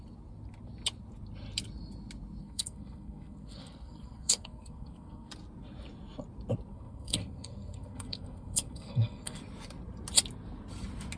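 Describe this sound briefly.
A person eating ice cream close to the microphone: scattered wet mouth clicks and lip smacks from chewing and swallowing.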